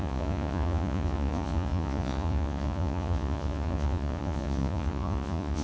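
Steady low rumble of a running escalator and the station machinery around it.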